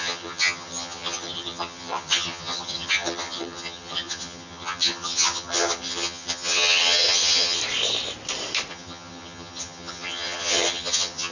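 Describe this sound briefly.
Close-miked eating of saucy fish by hand: wet chewing and smacking mouth sounds with many short sharp clicks.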